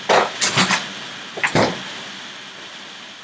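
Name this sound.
knocking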